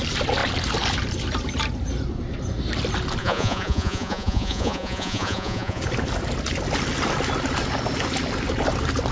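Shallow, muddy paddy water sloshing and splashing with many small splashes as someone wades through it and handles a metal pot, over a steady low rumble of wind on the microphone.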